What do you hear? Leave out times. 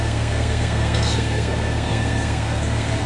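Chicken simmering in spiced oil in a steel wok over a gas burner, under a steady low hum, with a few sharp clinks of the metal ladle against the wok.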